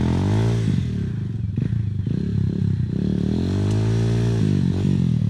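Dirt bike engine revving, its pitch rising and falling back twice, with a few short clattering knocks about halfway through.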